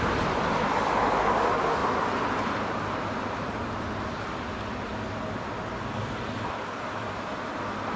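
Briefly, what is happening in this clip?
Steady construction-site noise: a long-reach demolition excavator's diesel engine running, mixed with passing road traffic.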